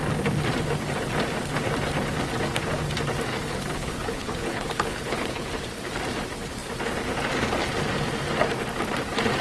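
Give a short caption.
Steady heavy rain falling on a surface, a dense continuous patter, with low rumbles of thunder rising and fading in places.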